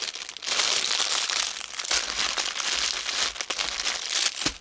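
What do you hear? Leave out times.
Clear plastic bag full of small bagged diamond-painting drills being handled, crinkling steadily.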